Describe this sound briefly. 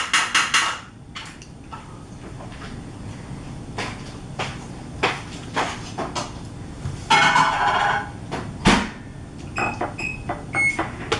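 Plastic spatula knocking and scraping in a plastic mixing bowl of cupcake batter.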